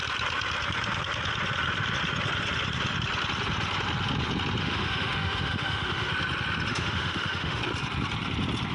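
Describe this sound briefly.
Two-wheel walking tractor's single-cylinder diesel engine running steadily under load as it ploughs a flooded rice paddy, with a fast, even chugging.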